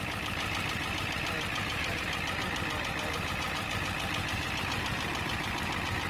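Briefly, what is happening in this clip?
1988 Ford F-250's 7.3 L IDI V8 diesel idling with a steady, rapid knocking clatter, heard close up in the engine bay. This is the engine knock the owner is chasing, along with a leaking high-pressure fuel line.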